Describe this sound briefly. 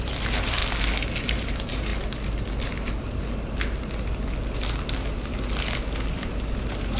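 Disposable plastic glove crinkling and rustling as a hand handles and lays out slices of food on a wooden board, with small clicks and taps throughout. A steady low hum runs underneath.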